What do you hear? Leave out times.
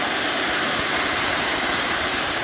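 Dustless Blasting wet abrasive blaster nozzle spraying a stream of compressed air, water and abrasive against rusted steel, stripping it to bare metal: a loud, steady hiss that does not let up.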